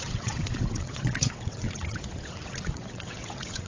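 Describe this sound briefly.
Small wavelets lapping and trickling among shoreline rocks.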